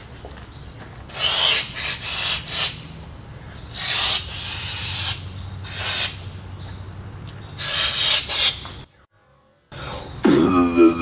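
Aerosol spray-paint can hissing in several bursts of about a second each. Near the end, after a brief dead gap, a beatboxer's mouth-made pitched sounds start up.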